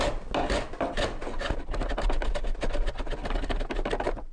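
Smoothing plane skewed at about 45 degrees taking light passes across an end-grain walnut cutting board: a rapid run of short scraping strokes as the blade shaves the end grain.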